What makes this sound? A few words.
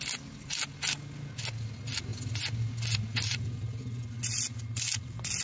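welding arc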